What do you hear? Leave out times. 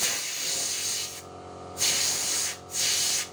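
Airbrush spraying paint in four short hissing bursts.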